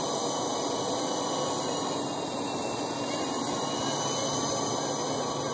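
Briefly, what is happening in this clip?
Steady hiss with a faint, wavering whine from a small electric RC helicopter's motor and rotor.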